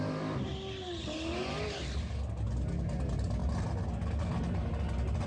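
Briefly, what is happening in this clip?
Supercharged Corvette ZR1 V8 held at high revs through a burnout with tyres spinning and squealing.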